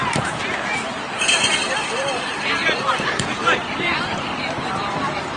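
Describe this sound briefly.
Distant shouts and calls of players and sideline spectators across a soccer field, with a few faint knocks.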